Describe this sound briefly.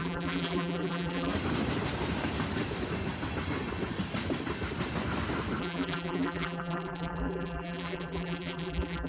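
Loaded coal train cars rolling past: a steady rumble of steel wheels on rail with a continuous clickety-clack of wheels over the rail joints.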